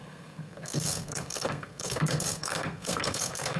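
Plastic bead chain of a roller shade being pulled by hand, rattling through its clutch and the wall-mounted cord safety tensioner: a fast, irregular run of sharp clicks starting about half a second in.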